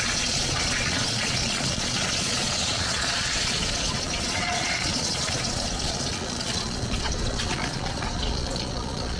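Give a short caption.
Plantain fish pies frying in hot groundnut oil, a steady sizzle, with a couple of sharp clicks.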